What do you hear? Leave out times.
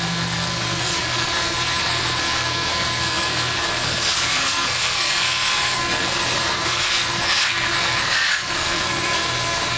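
Jet JMD-15 mill/drill converted to CNC, its spindle running while an end mill cuts a slot into a brake rotor. The machine noise is steady, with a high whine running over it.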